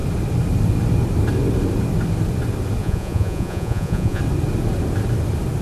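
Air conditioner's outdoor fan running with a steady low rumble, under a thin, steady high cricket trill. Scattered short ticks sound irregularly throughout.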